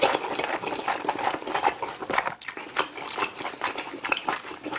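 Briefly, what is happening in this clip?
Close-up eating sounds.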